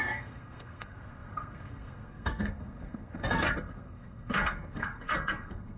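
Brake rotor being handled and slid over the wheel-hub studs: a handful of metallic clinks and clanks, each ringing briefly, the loudest about four seconds in.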